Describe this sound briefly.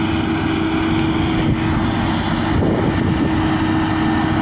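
John Deere 7530 tractor's engine running steadily under load as it pulls a cultivator through the soil.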